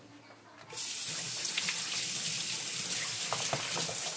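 Water running from a kitchen tap: it comes on about a second in as a steady hiss and shuts off suddenly near the end, with a few light knocks under the stream.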